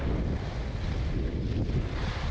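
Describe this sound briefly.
Heavy wind buffeting the microphone of a camera carried by a skier moving downhill.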